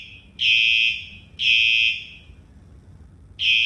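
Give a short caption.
School fire alarm horn sounding the temporal-three evacuation pattern.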